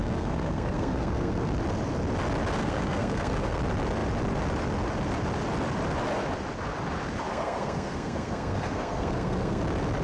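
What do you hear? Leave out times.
Loud wind rumble on the microphone of a motorcycle-mounted camera while riding a gravel track, with a Honda XL600V Transalp's V-twin engine running underneath.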